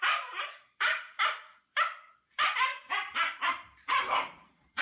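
Husky barking excitedly in a quick string of short, sharp barks, about two or three a second with brief pauses between them.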